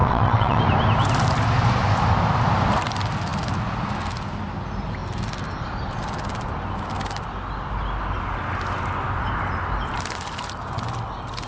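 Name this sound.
bird bathing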